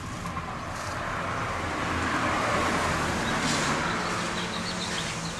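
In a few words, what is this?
birds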